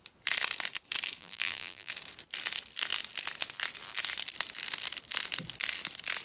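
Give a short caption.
Slime being kneaded and pressed by hand, making scattered wet clicks and pops.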